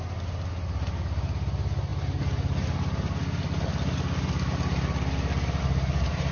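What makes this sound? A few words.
vehicle engine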